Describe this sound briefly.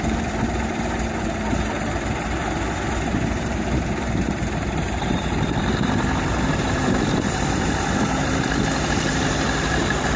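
Diesel engines of tracked paddy tractors running steadily in a flooded rice field.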